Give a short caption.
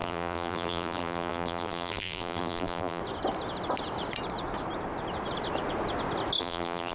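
Baby chicks peeping almost without pause, a rapid run of short high chirps, with a few sharp clicks here and there.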